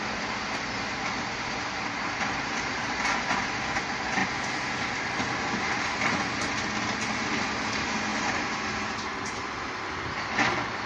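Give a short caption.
Rear-loading garbage truck running steadily.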